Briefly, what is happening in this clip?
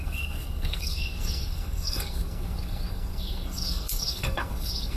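Woodland ambience: small birds chirping in short repeated phrases over a low steady rumble.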